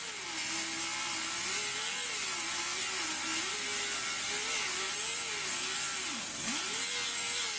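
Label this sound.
die grinder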